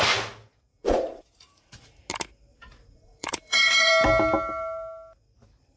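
Metal snake hook and leaning stone slabs knocking together as the slabs are shifted: a short scrape, a few sharp knocks, then a clang about three and a half seconds in that rings on for over a second.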